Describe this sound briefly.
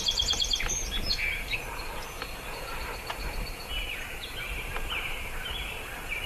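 Small birds chirping and singing.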